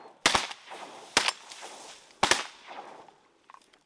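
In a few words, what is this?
shotgun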